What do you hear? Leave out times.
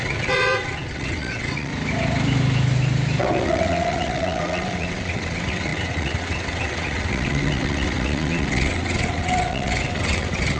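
Heavy vehicle engine running steadily while a machine is lifted.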